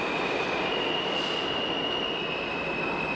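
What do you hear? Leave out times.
New York City subway trains running through a station.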